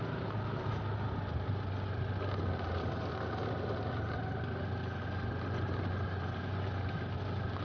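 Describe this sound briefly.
Honda Activa scooter's small engine running while riding, with wind rush on the microphone.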